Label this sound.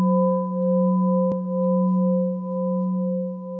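singing bowl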